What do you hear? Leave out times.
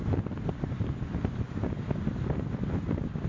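Wind buffeting the microphone of a camera on a moving car: a loud, low rush with constant rapid, gusty flutter, mixed with the car's road noise.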